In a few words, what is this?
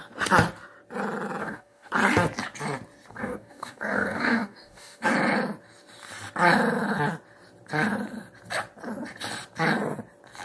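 dog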